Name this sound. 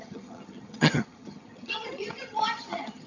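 cough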